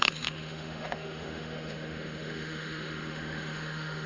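Stearman biplane's radial engine running steadily on the ground, an even drone. A few sharp knocks sound in the first half second.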